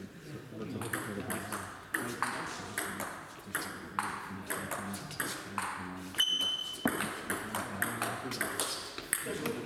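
Table tennis rally: the ball clicking off the paddles and the table in quick back-and-forth strokes, several a second. A short high-pitched tone sounds about six seconds in.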